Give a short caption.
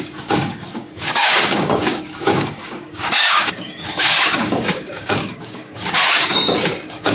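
Rotary premade-pouch filling and sealing machine running through its cycle.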